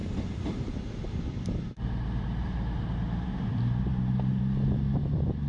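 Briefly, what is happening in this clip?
CrossCountry Voyager diesel multiple unit moving through the station, its underfloor diesel engines running with a steady low drone over wheel and rail noise.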